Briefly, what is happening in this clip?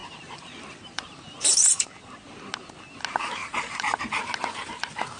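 Cane Corso panting in short, quick puffs.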